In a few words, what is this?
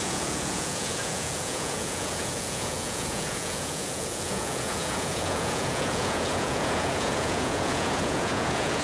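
steam whistle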